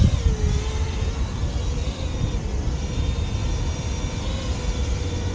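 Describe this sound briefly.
FPV racing quadcopter hovering close by, its motors and propellers giving a steady buzzing whine.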